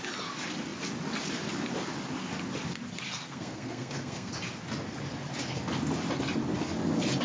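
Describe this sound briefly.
Steady rumble with irregular clicks and clatter as people walk with bags through an automatic revolving door.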